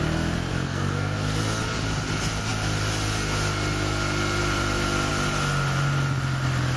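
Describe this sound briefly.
Honda motorcycle engine running under way.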